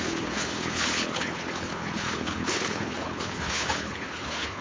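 A small engine running steadily, with scattered knocks and scrapes; the engine sound fades about four seconds in.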